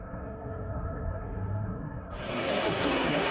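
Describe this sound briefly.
Heavy rain and hail falling, a loud steady hiss.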